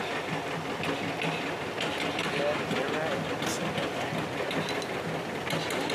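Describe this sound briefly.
A tractor engine idling steadily, with a few sharp clicks and faint voices in the background.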